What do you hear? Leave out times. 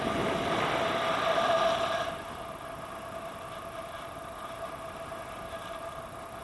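Airflow rushing over an action camera's microphone in paraglider flight.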